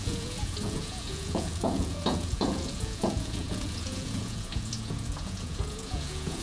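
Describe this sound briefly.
Sliced garlic, shallots and chillies sizzling in hot oil in a metal wok, with a steady hiss, stirred by a spatula that scrapes and knocks against the pan now and then.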